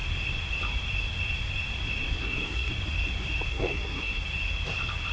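Crickets trilling faintly and steadily, one unbroken high tone, over a low background rumble.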